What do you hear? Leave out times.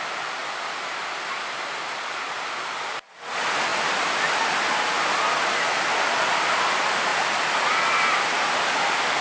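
Waterfall and cascades rushing steadily.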